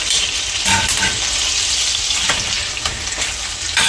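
Ribeye steak sizzling in hot butter and oil in a frying pan, with a steady hiss and a click of metal tongs early on. Near the end there is a loud burst of sizzle as the steak is moved in the fat with the tongs.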